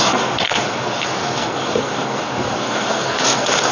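A few light knocks and clicks of a 2x4 board being handled against OSB roof decking, a cluster in the first second and another near the end, with quiet in between.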